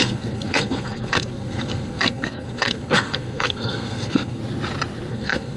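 Iron ice chisel striking and chipping sea ice in a fishing hole, about nine sharp chops at uneven intervals. The chisel is breaking through the ice bridge at the hole to widen it for landing a hooked flounder.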